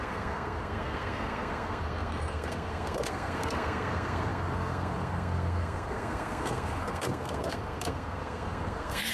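Street traffic with car engines running at the kerb, a low engine hum swelling in the middle as a taxi pulls in. A few sharp clicks and a knock in the second half: a car door being opened and shut.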